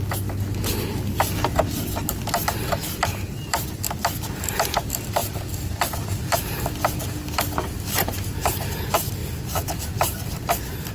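Hand screwdriver turning cross-head screws into a radiator cooling-fan motor mount on a plastic shroud: irregular sharp clicks and light scraping, a few a second, as the screws are driven in and tightened.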